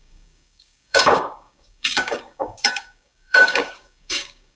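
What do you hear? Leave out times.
Metal kitchen tongs clinking and scraping against a glass mixing bowl while tossing Brussels sprouts in sauce.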